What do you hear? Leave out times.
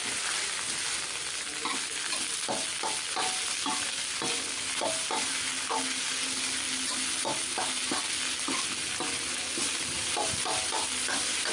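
Metal spatula scraping and clinking against a thin metal wok while egg fried rice is stirred, in a run of quick strokes with short pauses, over a steady hiss of frying.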